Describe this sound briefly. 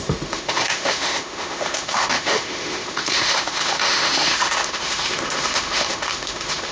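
Wrapping on a small cardboard box of firecrackers crinkling and tearing as it is peeled open by hand, in irregular sharp crackles.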